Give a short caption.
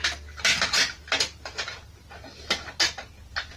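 Irregular sharp clicks and knocks of hard plastic and metal computer parts being handled and set down.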